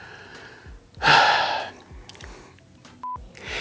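A man breathing between takes: a loud breath about a second in, and a quicker breath taken just before he speaks again. A short, high beep sounds a little after three seconds.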